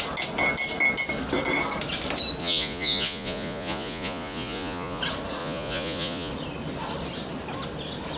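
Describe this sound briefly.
Insects trilling steadily at a high pitch, with scattered bird chirps.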